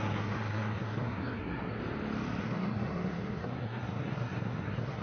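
A motor vehicle engine running, with a steady low hum over outdoor background noise.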